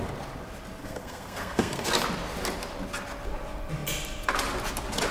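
Light clicks and scrapes of a screwdriver and fingers working the metal rim and trim of a car headlight loose, in short irregular bursts.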